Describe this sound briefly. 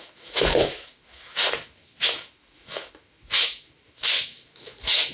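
Argentine black-and-white tegu biting down on a live mouse.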